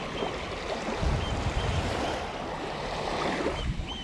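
Small waves lapping at the edge of a sandy beach, with wind rumbling on the microphone, strongest about one to three seconds in. A few short, high chirps sound over the top.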